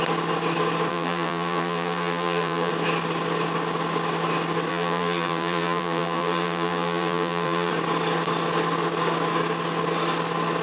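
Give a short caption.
Microwave oven running on high.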